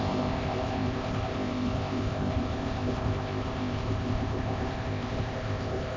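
Large multirotor camera drone hovering and climbing overhead, its propellers giving a steady hum of several even tones.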